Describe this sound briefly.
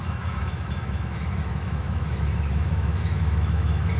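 A CSX diesel freight locomotive's air horn sounds the grade-crossing signal: two long blasts, a short one, and a long one. After the horn stops, the low rumble of the locomotive's diesel engine and the train grows steadily louder as it approaches.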